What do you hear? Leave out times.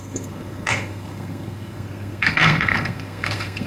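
Plastic parts of a pull-string hand food chopper being handled and fitted together: scattered light clicks and knocks.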